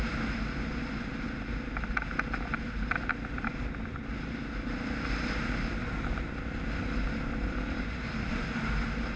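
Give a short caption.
Off-road motorcycle engine running steadily as the bike rides over rough ground, with wind buffeting the microphone.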